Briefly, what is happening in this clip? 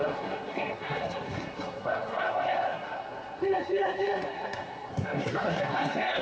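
Football players shouting and calling to each other on an indoor pitch, their voices echoing in the large hall, with a few thuds of the ball being kicked.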